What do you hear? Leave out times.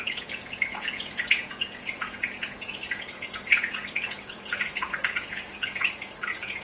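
Aquarium aeration: a steady stream of air bubbles rising and bursting at the water surface, heard as a constant patter of small plinks and drips over a low steady hum.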